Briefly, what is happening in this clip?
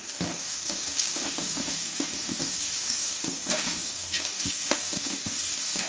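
Onions and tomatoes with mint, coriander and green chillies sizzling in hot ghee in a large pot, with a steady hiss.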